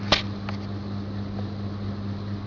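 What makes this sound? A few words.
hum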